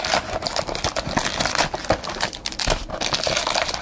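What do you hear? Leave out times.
Foil Pokémon booster packs and packaging crinkling and rustling as they are pulled out of a cardboard box, with light taps and clicks against the box.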